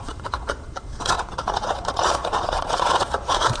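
Cardstock paper being pinched and pressed by fingers as a glued tab is closed: faint, irregular little clicks and scratchy rustles.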